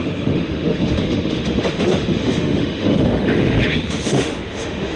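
Passenger train coaches rolling past a platform: a steady low rumble of wheels on rails, with sharp clacks of the wheels, the loudest about two seconds in and just after four seconds.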